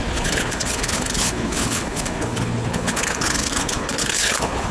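A large taped cardboard box scraping and rubbing against the cargo floor of an SUV as it is shoved in, in a run of short scrapes and knocks. Under it runs a low, steady vehicle engine hum.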